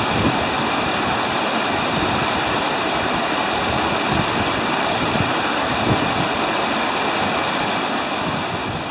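A small mountain creek tumbling over boulders in a short cascade, a steady rush of white water that fades out near the end.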